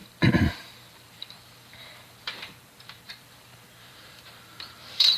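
Hands handling a stainless-steel belt-bonding jig and its clamps: a short knock about half a second in, a few light clicks, then a longer scraping clatter near the end.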